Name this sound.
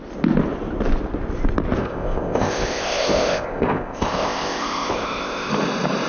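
torch lighter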